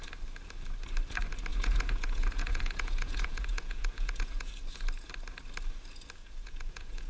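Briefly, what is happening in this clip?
Mountain bike rolling fast over bare slickrock: a steady crackle of small knocks and rattles from the tyres and bike over the rock, over a low rumble of wind on the microphone.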